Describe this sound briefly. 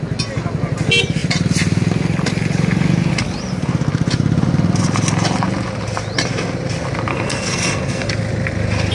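A vehicle engine running with a steady low rumble, under people talking, with scattered scrapes and knocks of shovels working gravel on the road.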